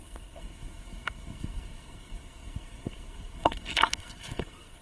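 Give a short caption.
Muffled low rumble of water and handling picked up by a GoPro in its waterproof housing.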